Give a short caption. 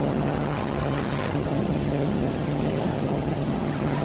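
A car driving: steady road and wind noise, mostly a low rush of tyres and air.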